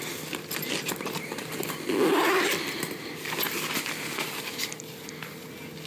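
Soft-sided fabric pet carrier being handled: its zipper worked and the fabric rustling, with scattered small clicks and a louder rustle about two seconds in.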